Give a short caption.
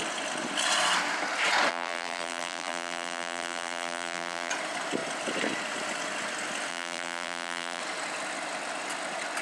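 Junk car frame being dragged off a tow truck's steel flatbed by a Daewoo 340LC-V excavator's grapple, over the steady running of heavy engines.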